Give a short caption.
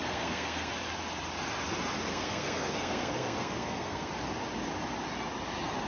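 Sea surf washing onto a pebbly beach, with wind rumbling on the microphone.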